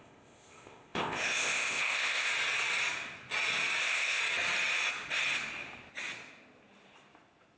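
Hissing spray noise: two long sprays of about two seconds each, then two short bursts that fade away.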